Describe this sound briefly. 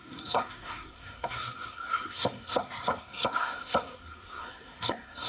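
Chef's knife chopping a red onion on a wooden cutting board.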